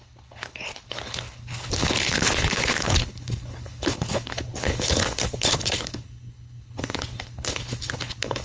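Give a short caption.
Product packaging being torn open and crinkled by hand.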